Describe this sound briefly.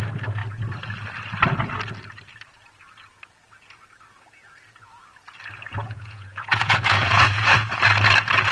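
Stand-up paddleboard paddled through broken lake ice.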